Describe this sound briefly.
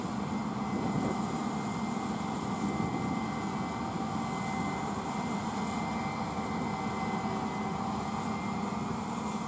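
Self-propelled pea viners harvesting: heavy diesel engines and threshing machinery running with a steady drone and whine.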